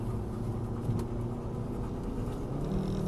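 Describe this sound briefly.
Car engine and tyre/road noise heard from inside the cabin at highway speed.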